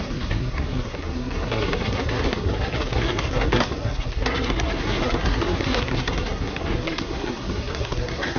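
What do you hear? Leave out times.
Wind rumbling on the microphone of a riding mountain bike while the bike rattles over rough trail, with frequent short knocks from bumps.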